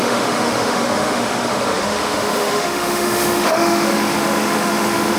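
Okamoto CNC profile surface grinder running with a steady hum from its spindle and hydraulic system. About three seconds in a higher steady tone comes in, with a short click just after, as the hydraulic table drive is started.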